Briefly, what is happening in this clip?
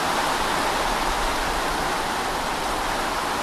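Heavy rain falling in a steady downpour: a dense, even hiss of drops that holds without a break.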